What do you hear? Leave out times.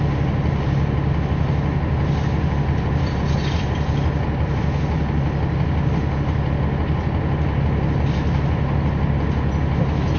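Cummins ISL9 inline-six diesel engine of a NABI 40-SFW transit bus running steadily, heard from inside the bus.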